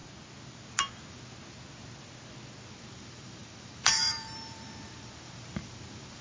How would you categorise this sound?
Sound effects > Other mechanisms, engines, machines